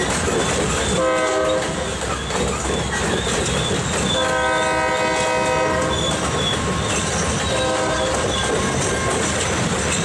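Freight locomotive's multi-note air horn sounding three blasts, short, long, short, over the steady rumble of a passing freight train.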